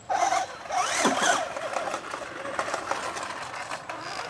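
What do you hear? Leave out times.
Tamiya Midnight Pumpkin electric RC monster truck driving over dirt and weeds: the whine of its brushed electric motor and gearbox, rising and falling in pitch as the throttle comes on and off.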